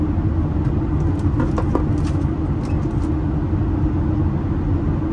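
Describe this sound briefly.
Steady rumble of an Airbus A350-900's engines and airflow heard inside the economy cabin, with a few faint clicks over it.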